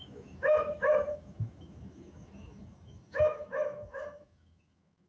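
A dog barking faintly in the background: two short barks, then three more a couple of seconds later.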